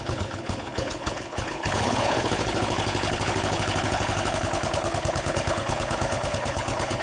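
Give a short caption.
1979 Yamaha XT 500's single-cylinder four-stroke engine kick-started.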